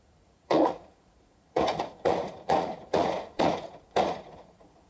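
Hammer blows on the metal parts of an air-conditioner unit being broken down for scrap. There is a single blow, then a run of six more at about two a second, each ringing briefly.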